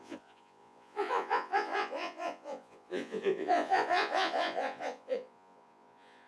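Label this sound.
laughter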